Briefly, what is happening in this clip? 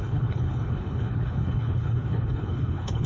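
Steady low vehicle rumble.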